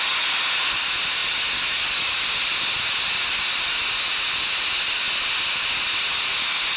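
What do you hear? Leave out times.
Compressed air being blown down from a steam locomotive that runs on compressed air instead of boiler steam, venting to drop its air pressure.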